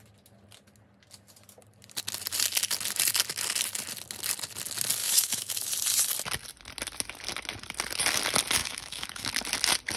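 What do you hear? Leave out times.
Foil-lined plastic Lego minifigure blind-bag packet crinkling and tearing as it is opened and rummaged by hand, with two short pauses.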